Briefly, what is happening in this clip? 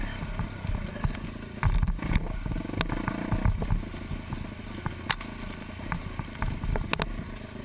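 Dirt bike engine running with revs rising and falling over a rough trail, with frequent clattering knocks from the bike over bumps.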